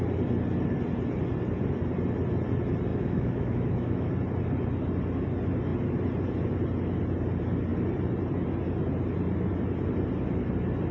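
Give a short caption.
Steady low drone of a ship's engines and machinery, unchanging throughout.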